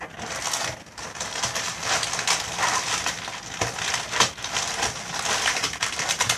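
Plastic packaging crinkling and rustling in uneven bursts, with light clicks, as small kit items are handled and packed into a box.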